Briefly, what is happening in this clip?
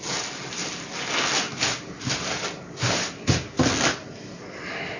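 Plastic cling film crinkling and rustling in irregular bursts as it is peeled open from a block of chilled dough.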